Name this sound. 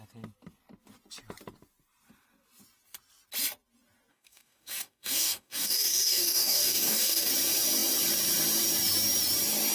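drill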